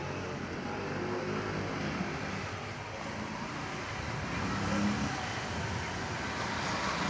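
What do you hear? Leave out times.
Motor vehicle engine running close by on the street, with tyre and road noise.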